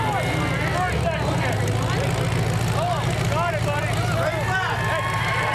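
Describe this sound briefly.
Demolition-derby truck engines running steadily under a crowd's shouting and chatter.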